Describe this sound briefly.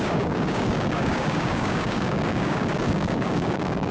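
Heavy wind rush over the microphone of a motorcycle at road speed, with a rumble of engine and road noise underneath.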